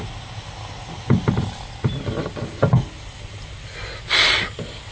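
Light knocks and clicks from a Coleman Peak 1 stove and its fuel canister being handled, then a short hiss lasting about half a second, a little past four seconds in.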